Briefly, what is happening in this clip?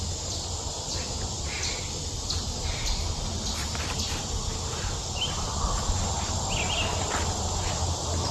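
Insects chirring steadily, with footsteps along a dirt trail.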